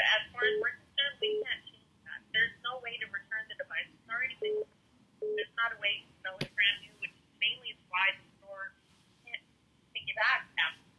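A woman's voice speaking faintly over a phone line, thin and muffled with the top end cut off. There is one sharp click a little past the middle.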